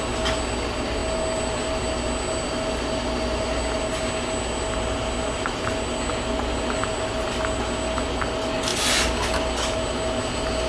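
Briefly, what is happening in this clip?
A steady machine hum with a constant mid-pitched tone, the room's background. Over it come a few faint clicks and scrapes from a hand screwdriver turning tiny Phillips screws into a 3D-printed plastic panel.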